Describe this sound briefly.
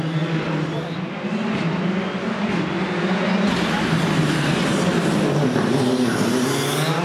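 Ford Fiesta R5 rally car's turbocharged four-cylinder engine revving hard, its pitch climbing and falling again and again as it shifts through the gears.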